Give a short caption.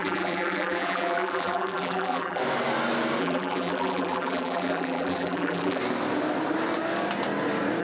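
A pack of UMP street stock race cars with V8 engines racing together. Several engines sound at once, their pitch rising and falling continuously as the cars accelerate and lift through the turns.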